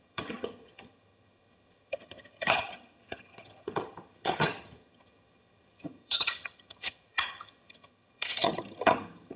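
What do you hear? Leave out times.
A run of clinks and knocks as big ice cubes go into a plastic cup.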